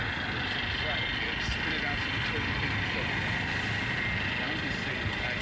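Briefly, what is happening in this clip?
Steady road traffic noise.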